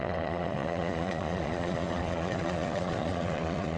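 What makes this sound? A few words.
light rail train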